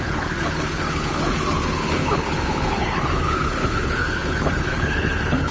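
Emergency vehicle siren wailing: one slow cycle, its pitch falling over about three seconds and then rising again. Under it is a steady low background rumble.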